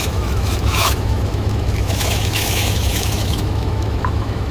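A few short scraping and rustling sounds of things being handled, over a steady low hum, with a brief thin beep-like tone near the end.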